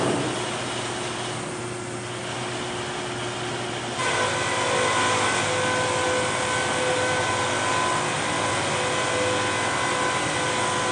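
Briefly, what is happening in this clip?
Sawmill machinery running steadily: a Morgan edger ripping walnut boards, with a Wood-Mizer LT50 band sawmill running in the same shop.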